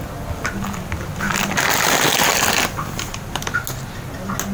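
Plastic packet of corn vermicelli crinkling as it is handled, with scattered crackles and a louder, denser burst of crinkling about one and a half seconds in lasting around a second.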